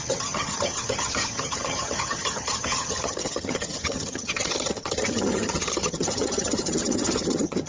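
Wire whisk beating thick besan batter in a steel bowl, with Eno fruit salt just added. Quick continuous ticks and scrapes of the wires against the metal mix with wet slapping of the batter, briefly louder about four and a half seconds in.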